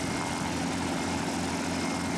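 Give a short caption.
Small helicopter idling on the ground with its rotor turning: a steady engine and rotor noise with a thin, high whine running through it.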